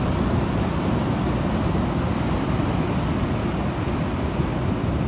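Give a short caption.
Gulf surf breaking in several rows of small waves and washing up a sandy beach, a steady, unbroken rush of water.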